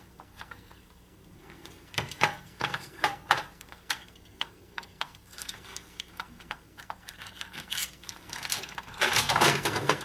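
Plastic and metal parts of a projector being handled and worked with a screwdriver during teardown: scattered sharp clicks and knocks, coming in clusters, with the busiest and loudest run of clicking near the end.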